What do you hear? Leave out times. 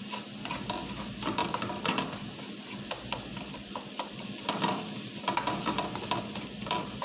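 Minced chicken frying in a non-stick wok, sizzling steadily. Repeated irregular scrapes and taps of a spatula against the pan as the meat is stirred and broken up.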